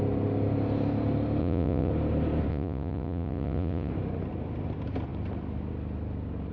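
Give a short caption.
BMW F800GT's 798 cc parallel-twin engine running at a steady cruise.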